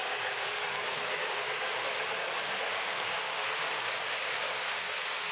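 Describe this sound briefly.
O-gauge model trains running on Lionel Fastrack: a steady whir of small electric motors and gearing, mixed with the rattle of wheels on the hollow plastic-roadbed track.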